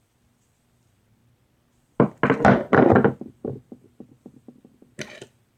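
A quick cluster of loud knocks and thumps about one and a half seconds in, followed by a row of faint ticks and one short rustling burst.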